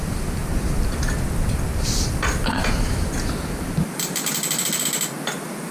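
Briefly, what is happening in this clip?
Scattered clicks and knocks of hand tools on a bicycle's bottom bracket as a pedal-assist sensor is fitted with a hose clamp.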